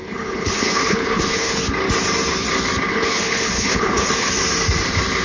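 Campbell Hausfeld PaintPro airless paint sprayer running and spraying from its gun: a steady hiss of atomised spray over the hum of the motor and pump. The hiss dips briefly about once a second. The sprayer is building pressure again after a new seal in its spray/prime selector.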